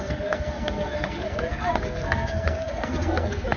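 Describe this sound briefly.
Footsteps of a large pack of marathon runners on wet asphalt, a dense stream of footfalls.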